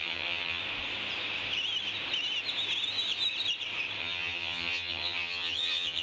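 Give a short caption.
Osprey chicks chirping: a continuous string of short, high chirps, typical of begging at feeding time.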